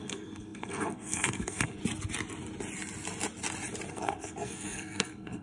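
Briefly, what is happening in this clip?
Tape being peeled off a cardboard card mailer.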